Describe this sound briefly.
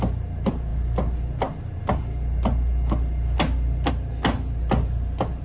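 Sharp knocks from a stockinged instep kicking a hard post again and again, in Kyokushin haisoku geri conditioning.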